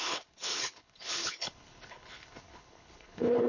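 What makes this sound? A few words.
air raid siren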